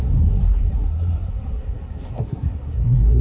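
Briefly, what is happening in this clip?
Car engine and road rumble heard from inside the cabin.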